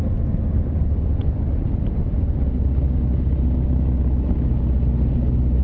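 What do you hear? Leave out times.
Honda CB1300 Super Bol d'Or's inline-four engine running under way at cruising speed, mixed with wind and road noise.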